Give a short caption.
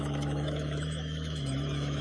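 Diesel engine of a Komatsu D20P small bulldozer running steadily.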